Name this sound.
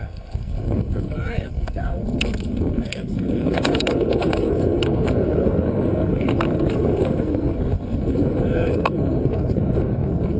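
wind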